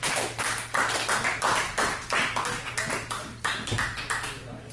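Hand clapping in a steady rhythm, about three claps a second, thinning out near the end.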